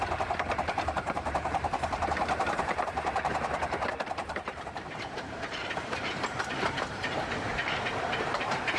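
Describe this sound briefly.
Running noise heard from a carriage of a 15-inch-gauge miniature railway train hauled by the Greenly 4-6-2 steam locomotive 'Northern Chief': steady wheel clatter over the rail joints and the rattle of the coach.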